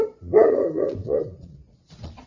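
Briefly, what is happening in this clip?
Chickens clucking and chattering in a coop.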